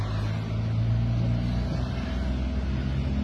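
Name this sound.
vehicle engine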